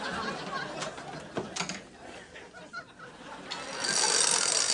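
Scattered knocks and clicks, then from about four seconds in a hand tool working metal at a bench vise, with a loud, dense rasping that keeps going.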